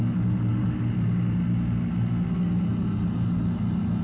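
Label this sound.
rock band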